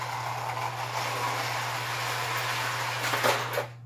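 Lionel 2056 O-gauge toy steam locomotive running along three-rail track toward its cars, a steady running noise from motor and wheels that grows slightly louder. A short clank near three and a half seconds in as it couples to the Pullman cars, then the running stops abruptly.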